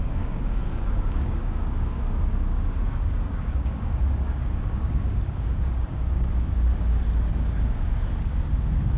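Town-street ambience: road traffic running by, with a steady low rumble that swells a little about halfway through.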